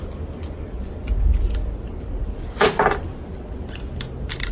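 Small metallic clicks and rattles of cartridges and a Smith & Wesson J-frame revolver's cylinder being handled, with one sharper double clack about two and a half seconds in.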